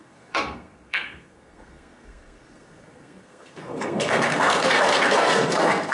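A snooker shot: two sharp clicks about half a second apart, the cue tip striking the cue ball and then the cue ball hitting the object ball. A few seconds later audience applause breaks out and is the loudest part.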